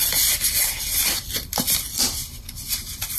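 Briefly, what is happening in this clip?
Double-sided tape being peeled and pressed onto a small paper envelope: irregular soft crackles, rustles and small ticks of paper and tape being handled.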